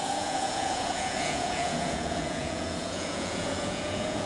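A DB Class 474 S-Bahn electric multiple unit moving away along an underground station platform. It gives a steady electric whine that slowly falls in pitch, over the low rumble of the train running.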